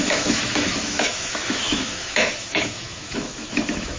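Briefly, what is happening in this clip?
Chopped tomatoes sizzling as they land in hot oil with frying onions in an aluminium pressure cooker.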